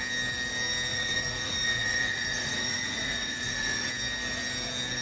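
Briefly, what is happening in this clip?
CNC boring machine running with a steady, high-pitched whine made of several tones at once.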